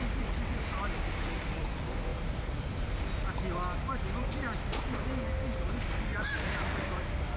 Bihu Park, Taipei City - in the Park
The distant sound of construction site
Taipei City, Taiwan, 9 July 2014, ~16:00